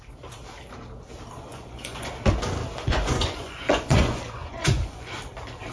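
Rustling and a few dull thumps as Jordan sneakers are pulled on and worked onto the feet, starting about two and a half seconds in, with the loudest thump a little after the middle.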